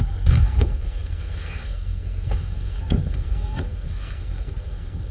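Toyota Avalon's windshield wipers sweeping the rain-wet windshield, giving irregular short knocks and squeaks, over the low steady hum of the idling car heard from inside the cabin.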